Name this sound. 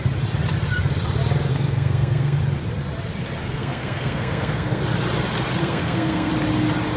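traffic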